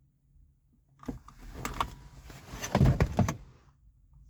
Sound effects > Vehicles
Seatbelt In, Out
Seatbelt being put in, then taken out; Metal clicking and locking, fabric sliding against fabric, objects tumbling. Recorded on the Samsung Galaxy Z Flip 3. Minor noise reduction has been applied in Audacity. The car used is a 2006 Mazda 6A.
car, car-interior, lock, pull, release, safety, seatbelt, vehicle